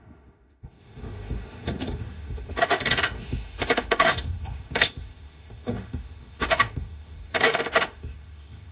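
A dog snapping and mouthing at a glass door, its teeth and muzzle clacking and rubbing on the pane in a series of short bursts about a second apart.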